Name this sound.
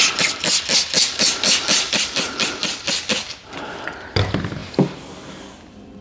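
spray bottle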